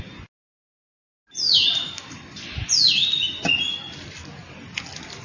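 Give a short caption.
Bulbul singing.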